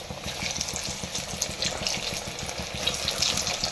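Samosas deep-frying in hot ghee: a steady sizzle of bubbling fat with frequent small crackles and spits.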